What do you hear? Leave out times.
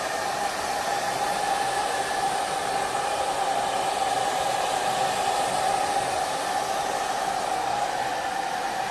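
Pet grooming blow dryer running, a steady loud rush of air.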